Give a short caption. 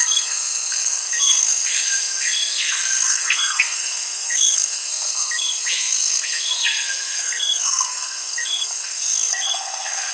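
Birds calling over a steady insect chorus.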